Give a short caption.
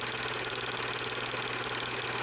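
8mm film projector running: a steady mechanical whir and hum that does not change.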